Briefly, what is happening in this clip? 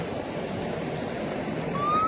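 Steady road-traffic noise.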